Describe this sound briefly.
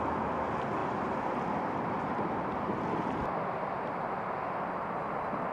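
Steady outdoor street noise: a continuous hum of traffic and vehicles with no distinct events.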